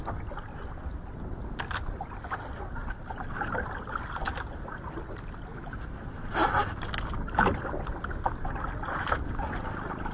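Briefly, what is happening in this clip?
Steady rush of sea water and wind around a small outrigger fishing boat, with scattered sharp knocks as a hooked skipjack tuna is hauled in by hand over the side.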